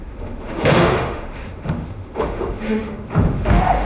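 Bangs and thumps of two actors scuffling on a raised wooden stage platform, about five in irregular succession, the loudest about a second in.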